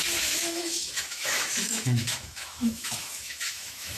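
A voice holding a steady humming note for about the first second, followed by a few short vocal sounds.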